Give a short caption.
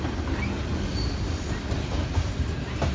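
BNSF double-stack intermodal freight train's container-laden well cars rolling past: a steady heavy rumble of steel wheels on the rails with clacking. A few times, brief high squeals come from the wheels.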